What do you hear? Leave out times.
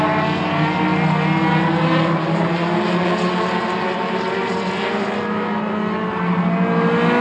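A pack of four-cylinder compact race cars running hard on a short oval, several engines sounding at once.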